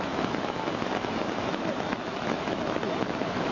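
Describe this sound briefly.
Steady hiss of heavy rain pouring down onto rushing flash-flood water in the street.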